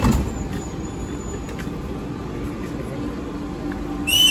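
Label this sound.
train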